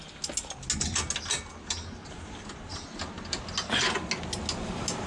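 Ratchet wrench with a 13 mm socket clicking in short, irregular runs as it works a very tight bolt.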